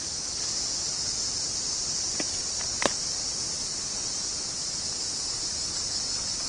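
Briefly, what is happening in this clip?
Steady high-pitched insect chorus that carries on without a break.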